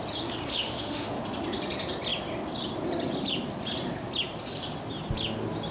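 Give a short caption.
Small songbirds chirping over and over.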